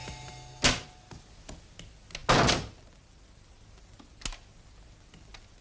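Household knocks and thumps as a kitchen cupboard door and things in it are handled. There is a sharp knock about half a second in, a louder, scraping thump about two and a half seconds in, and a light click a little later.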